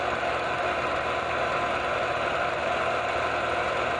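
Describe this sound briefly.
Vintage film projector running: a steady mechanical whirring clatter of the film transport and reels.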